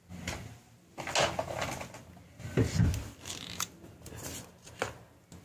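Handling noise from fingers moving small metal jewellery over cloth: scattered rustles and light clicks, with a sharp click about a second in and a duller knock about two and a half seconds in.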